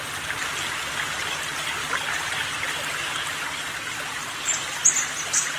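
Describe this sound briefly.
Steady trickling of a stream.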